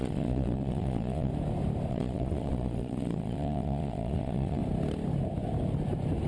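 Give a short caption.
Dirt bike engine under load on a trail ride, its pitch rising and dropping repeatedly as the rider revs through the gears and backs off.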